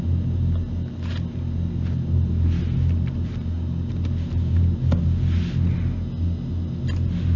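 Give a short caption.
A low, steady rumbling drone, with a few faint short scratching and tapping sounds over it.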